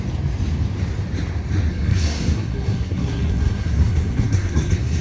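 Freight cars of a long mixed freight train rolling past, a steady low rumble of steel wheels on the rails with clickety-clack at the rail joints. A brief high wheel squeal comes about two seconds in.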